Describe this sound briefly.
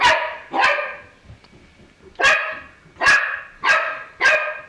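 Kelpie puppy barking at its own reflection in a mirror.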